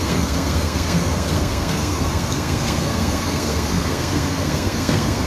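Mobile crane diesel engines running steadily while hoisting a heavy truck, a constant low rumble under a broad rushing noise.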